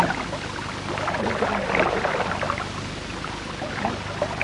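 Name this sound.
water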